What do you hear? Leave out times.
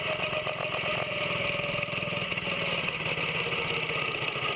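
A quarter midget's small single-cylinder engine runs loudly close to the onboard camera, a steady drone while the car circles the track.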